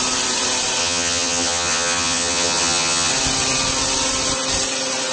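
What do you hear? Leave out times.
Etching engraving head of a Steeltailor Legend B52 CNC plasma table scribing lines into sheet steel.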